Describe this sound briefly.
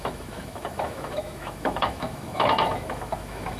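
Footsteps and hand grips on an aluminium ladder during a climb down: irregular clanks and taps of shoes on metal rungs.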